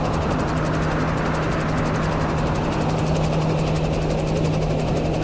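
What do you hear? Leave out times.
Helicopter in steady flight, its engine and rotor giving a continuous drone over a steady low hum.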